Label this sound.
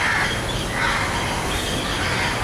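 crow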